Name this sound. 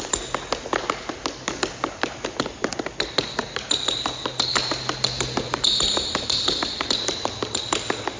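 footsteps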